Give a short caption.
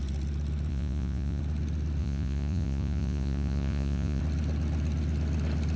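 North American Harvard's Pratt & Whitney R-1340 Wasp nine-cylinder radial engine running through its pre-takeoff power checks.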